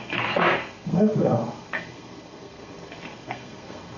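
A brief voice sound early on, then a few faint light clicks as an Allen key tightens the mounting bolt of a tactical foregrip clamped onto a Picatinny rail.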